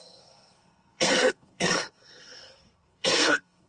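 A man coughing: four short coughs in two pairs, about two seconds apart, after smoking cannabis from a pipe.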